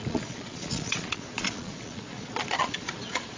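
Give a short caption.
Handling noise as a battery pack is fitted into the frame of a JR Forza 450 RC helicopter: a scatter of short plastic clicks, knocks and scrapes.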